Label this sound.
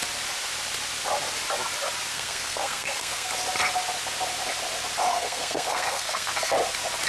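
radio static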